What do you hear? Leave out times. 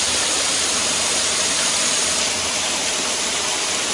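A rocky mountain stream and small waterfall running.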